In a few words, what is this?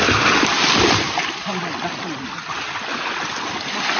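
waves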